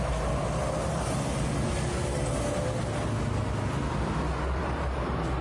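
Road traffic on a busy city street: a steady, loud rush of tyres and engines over a heavy low rumble, swelling briefly as a vehicle passes close about one and a half seconds in.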